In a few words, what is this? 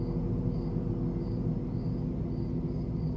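cricket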